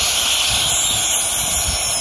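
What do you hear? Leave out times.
Lion Energy Safari UT 1300 lithium iron phosphate RV battery venting through bullet holes: a steady hiss of gas and smoke escaping from its punctured cells, as they release their stored energy as heat.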